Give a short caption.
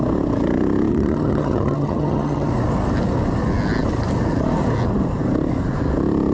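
Dirt bike engine running hard under load on a rough trail, revving up and down as the rider works the throttle.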